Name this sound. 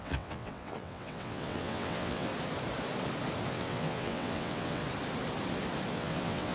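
waterfall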